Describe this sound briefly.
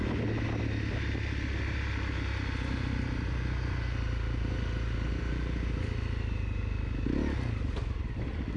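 Honda CRF250L's single-cylinder four-stroke engine running off-road, its note stepping up and down with the throttle. Occasional knocks and clatter can be heard over it.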